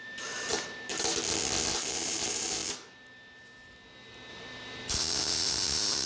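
MIG welder tacking a steel exhaust pipe joint, the arc running in two bursts: a longer one of about two and a half seconds starting under half a second in, then a shorter one of about a second near the end.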